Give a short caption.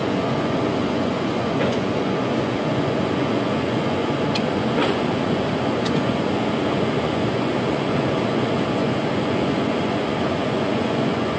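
Steady hum and rush from a standing locomotive's running machinery, coupled to the train.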